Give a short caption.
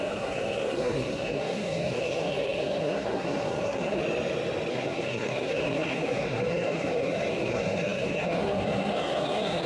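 Homemade turbojet engine built around a turbocharger, running: a steady rushing roar with a turbine whine that rises and falls.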